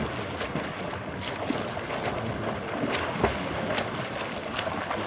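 Open-water swimmers doing front crawl, their arms slapping into lake water: a steady wash of churned water broken by sharp splashes a few times a second.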